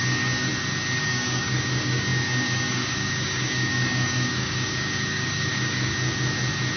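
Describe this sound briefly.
Belt grinder running steadily, grinding the bevel of a knife blade held in a jig against the moving abrasive belt.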